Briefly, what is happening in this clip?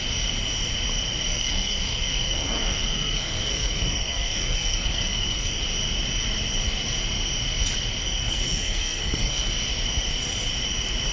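Night-time cricket chorus.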